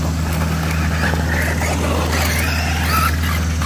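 Small RC stadium truck's sensored brushless motor and drivetrain whining, rising and falling in pitch as it speeds up and slows while driving on dirt, over a steady low hum.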